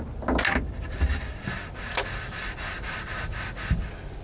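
Handling noise as a light aircraft's wing is pushed into the fuselage and its spar pins lined up: two short breathy bursts at the start, a sharp click about two seconds in, and a dull knock near the end.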